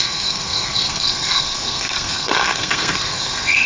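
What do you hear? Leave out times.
Rural forest ambience.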